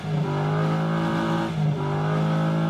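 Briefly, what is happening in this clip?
Pickup truck doing a burnout: its engine held at high revs with the rear tyres spinning.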